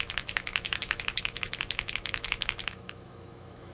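Bottle of reduced white airbrush paint being shaken, its mixing ball rattling in fast, even clicks about ten a second, which stop about three seconds in.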